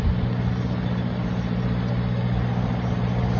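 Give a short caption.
Narrowboat's engine running at steady cruising speed with a low, even drone that grows gradually louder as the boat approaches.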